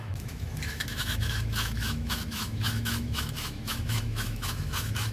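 Gloved hand rubbing rust off a shock-absorber mounting stud in quick back-and-forth strokes, about four a second. The stud is being cleaned of rust before grease goes on.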